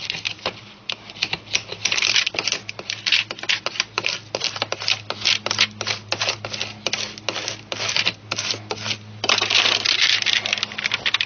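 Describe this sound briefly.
Clear plastic transfer sheet crinkling and crackling in irregular bursts as gloved hands peel it and smooth it onto a plastic disc golf disc, over a steady low hum.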